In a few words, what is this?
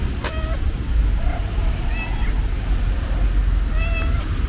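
cat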